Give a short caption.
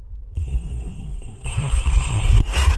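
Cordless power drill with a larger bit whining in about three short bursts, the last one rising and falling in pitch, as it enlarges a hole in the plastic dash so a mounting nut can seat.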